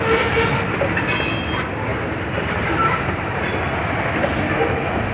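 Freight train of tank cars rolling past with a steady rumble of wheels on rail, and brief high-pitched wheel squeals about a second in and again near four seconds.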